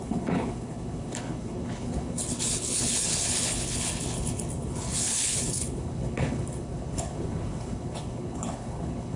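A spoon knocks once on a glass mixing bowl, then dry sugar and sesame seeds are sprinkled off the spoon onto shredded radish with soft, hissy rustles. A second sharp tap on the bowl and a few light clicks follow.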